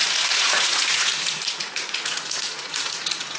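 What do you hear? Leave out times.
Crackling and crinkling of a sealed plastic cookie wrapper being handled close by, with a cookie being broken apart.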